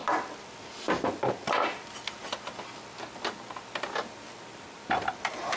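Scattered knocks and metallic clinks of tools and metal motor parts being set down and handled on a workbench, in two clusters with a quiet stretch between.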